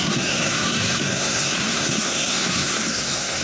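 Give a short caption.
TOMIX N-gauge model trains (Odakyu 4000 series and 50000 VSE) running on curved track.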